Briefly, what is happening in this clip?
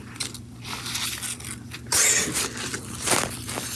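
Paper cutouts being handled and slid over carpet: intermittent rustling and scraping, with a few sharp knocks.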